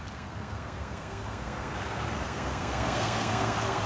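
A road vehicle passing on the street, its noise swelling to a peak near the end, over steady outdoor traffic hum.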